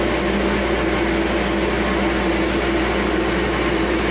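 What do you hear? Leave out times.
Workshop dust collection system running with a steady hum and rush of air.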